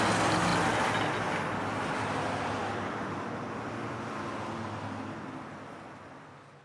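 A truck's engine running as it drives away, steady at first and fading out near the end.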